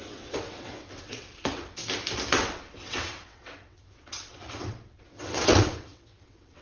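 A knife slitting packing tape on a large cardboard box and the cardboard flaps being pulled open: a series of short scraping and tearing sounds with paper rustling, the loudest about five and a half seconds in.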